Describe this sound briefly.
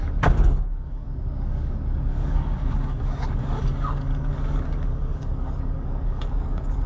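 Honda B20B four-cylinder engine idling, heard from inside the car's cabin.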